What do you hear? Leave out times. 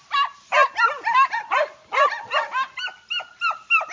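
Several dogs barking and yapping in quick overlapping runs.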